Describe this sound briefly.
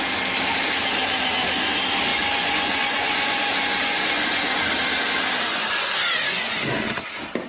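An electric drain auger's motor runs steadily, clearing a grease-clogged kitchen drain line.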